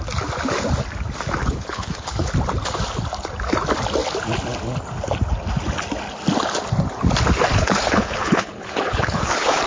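Lake water lapping and splashing in small, uneven bursts, with a low rumble underneath.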